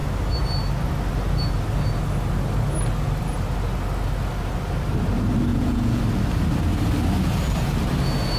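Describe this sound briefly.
Road traffic: cars idling and rolling slowly past, a steady low engine rumble.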